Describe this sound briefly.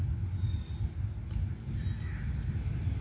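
Outdoor ambience: a steady high-pitched insect drone over a low rumble.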